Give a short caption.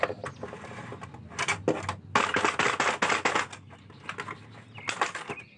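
Thin clear plastic blister tray crinkling and crackling in several bursts as hands pull action figures out of it and press on it.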